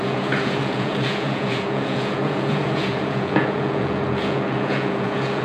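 Wooden spatula scraping and turning fried rice in a wok, soft strokes about every half second with one sharper knock against the pan about three seconds in, over the steady hum of an induction cooktop running.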